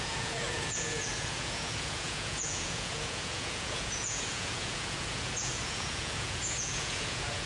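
Outdoor ambience: a steady low rumble under short, high, downward chirps that come irregularly about once a second.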